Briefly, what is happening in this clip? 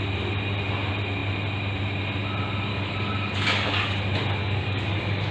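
Passenger lift car travelling upward.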